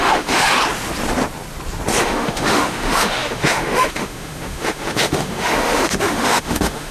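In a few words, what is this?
hammock fabric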